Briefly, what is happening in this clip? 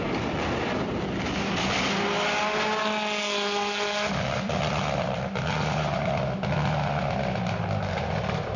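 Rally car engines driven hard on a closed stage. The revs climb steeply and drop again and again with gear changes and braking, several times over.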